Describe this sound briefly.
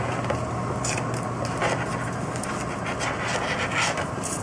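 Masking tape being pressed and wrapped around the cable opening of an all-in-one water-cooling pump block.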